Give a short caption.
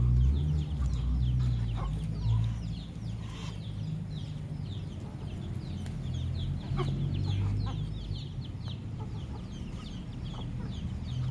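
Backyard poultry feeding, chickens clucking among a flock of Muscovy ducks, with rapid high chirping throughout.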